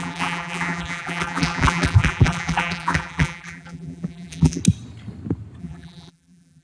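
Applause from a small audience, the separate claps of a few people audible, thinning out and fading over several seconds before cutting off suddenly; a couple of faint clicks follow near the end.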